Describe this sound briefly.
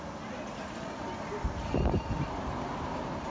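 Shopping cart rolling out through a store's doorway amid traffic noise and indistinct voices.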